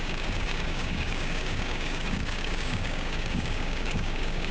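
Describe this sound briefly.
Heavy rain beating steadily on a car's roof and windows, heard from inside the car.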